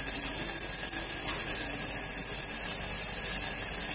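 Onions, green chillies and carrot pieces sizzling steadily in hot oil in an aluminium pressure cooker.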